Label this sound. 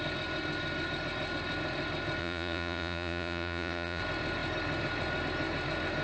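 diesel train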